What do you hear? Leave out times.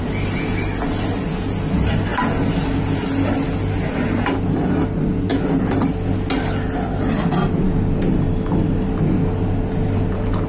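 Steel spoon stirring milk in a metal pan, with a few sharp clinks of the spoon against the pan.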